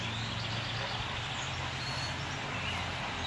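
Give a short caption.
Steady low outdoor background rumble with a few short, faint high bird chirps scattered through it.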